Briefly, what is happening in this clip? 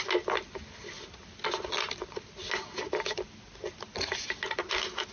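A stack of Pokémon trading cards being handled and squared up by hand: several bursts of quick papery clicks, taps and slides as the card edges knock and rub together, with short pauses between bursts.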